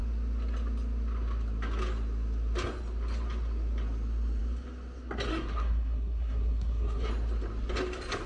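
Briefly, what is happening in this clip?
Diesel engine of a Hyundai R170W wheeled excavator running under load, with repeated metallic clanks and knocks as its bucket scrapes into soil and stones and swings back to dump into the truck.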